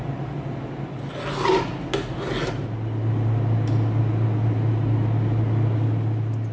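A knife scraping along the rim of an electric pizza pan as dough is trimmed: a rasping rub lasting about a second and a half, with a small click. About two and a half seconds in, a low steady hum sets in as the pan is switched on at its thermostat knob, with a faint click a second later.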